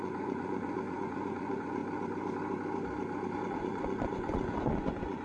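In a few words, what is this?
model truck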